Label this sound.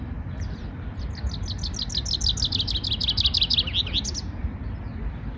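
songbird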